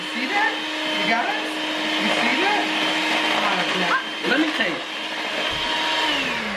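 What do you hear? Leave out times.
Electric hand mixer running steadily, its beaters whisking brownie batter in a bowl.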